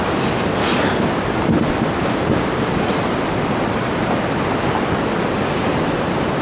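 Dog licking another dog's face: soft scattered clicks and wet smacks over a steady hiss, with a light knock a little under two seconds in.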